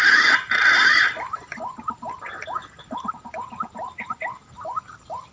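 Short rising animal calls repeated about three times a second over a high, steady whine; a hissing noise stops about a second in.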